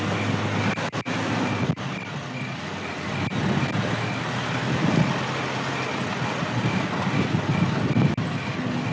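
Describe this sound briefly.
A minivan's engine running as the van drives slowly up a narrow street, a low steady hum under road and engine noise.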